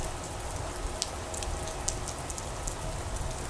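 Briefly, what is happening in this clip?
Steady rain, with scattered sharp raindrop ticks close to the microphone over a low rumble. A faint steady whine runs in the background.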